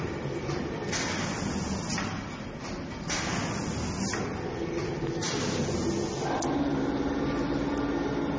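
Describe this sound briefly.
Facial tissue packaging machine for soft plastic-film packs running.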